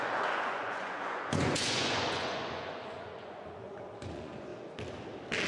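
Kendo fighting in a large echoing sports hall: four sharp thuds of stamping feet and bamboo shinai strikes on the wooden floor and armour. Loud kiai shouts follow the first and last of them.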